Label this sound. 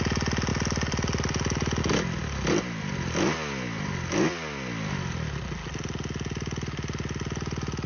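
motorcycle engine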